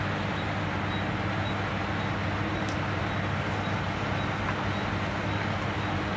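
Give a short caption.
Diesel engine of an Escorts 23-ton crane running at a steady, unchanging pitch while the crane holds a 15-ton transformer on its hook.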